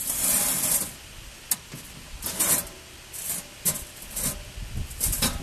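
Steel block mold of a concrete block moulding machine being pushed into the machine's frame: metal scraping and rubbing in several uneven bursts.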